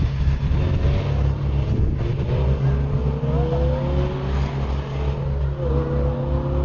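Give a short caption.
Lamborghini Gallardo LP560-4's V10 accelerating hard.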